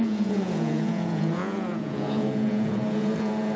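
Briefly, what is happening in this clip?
Autocross race car engines running hard on a dirt track, the revs dropping and climbing again several times.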